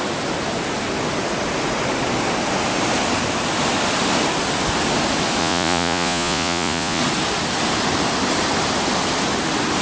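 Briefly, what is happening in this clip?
Swollen, fast-flowing Regnitz river rushing past the bridges.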